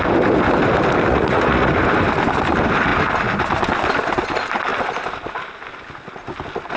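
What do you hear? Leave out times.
Electric mountain bike's tyres crunching and rattling over a loose gravel and sand track, with many sharp clicks and knocks from the bike jolting over stones.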